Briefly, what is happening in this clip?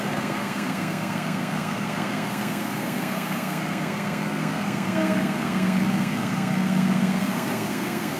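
Large diesel engines of an O&K RH400 hydraulic mining shovel and a Unit Rig MT6300 haul truck running in a steady, deep drone that swells and eases as the shovel digs and loads.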